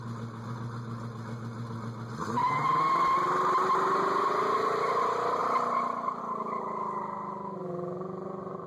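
1979 Pontiac Trans Am's V8 idling with a steady rumble close to its exhaust. About two and a half seconds in it revs hard and the rear tyres squeal in a burnout, with the engine note climbing. The squeal and engine fade over the last couple of seconds as the car pulls away.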